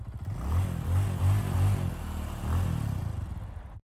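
Motorcycle engine revving, its pitch rising and falling a few times with the loudest revs a little after one second and near three seconds. The sound starts and cuts off abruptly.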